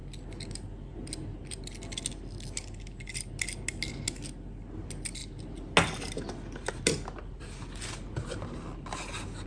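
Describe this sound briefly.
Light clicks, taps and rustles of fingers handling a small die-cast toy vehicle and its moving parts, coming in scattered clusters.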